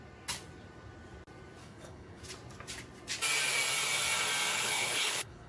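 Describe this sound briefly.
Stick-welding arc from a small inverter welder sizzling on steel.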